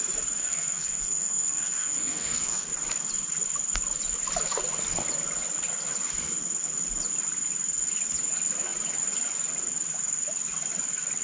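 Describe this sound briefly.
A steady, high-pitched drone of insects, unbroken throughout. A couple of short low knocks cut through it.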